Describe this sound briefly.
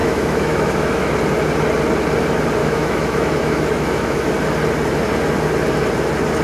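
Grain auger and its drive engine running steadily while wheat drains out through the bottom of a truck trailer, a continuous engine-like drone with a little grain rush.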